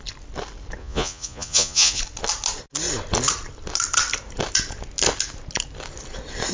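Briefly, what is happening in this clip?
Close-miked crunching and chewing of crisp Indian street snacks, sev-topped chaat and puffed pani puri shells.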